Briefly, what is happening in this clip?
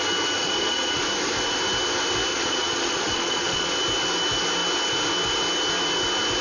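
Food processor motor running steadily at full speed with a high, even whine as it whips cream cheese, sugar and heavy cream into a filling.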